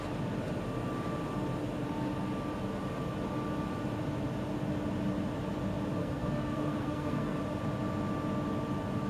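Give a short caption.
Caterpillar diesel engine of a Roman 19.410 truck idling steadily, an even running sound with a steady hum that does not rise or fall.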